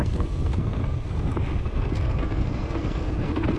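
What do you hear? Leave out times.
Steady rumbling noise of a moving vehicle with wind buffeting the microphone, scattered with small clicks and knocks.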